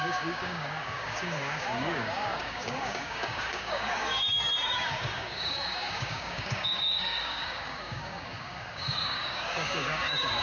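Chatter of many voices echoing in a large gym hall, with balls thudding on the hard court floor now and then and several short high-pitched squeals in the second half.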